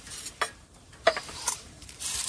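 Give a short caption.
Metal cookware and utensils being handled and set down: repeated clinks and knocks.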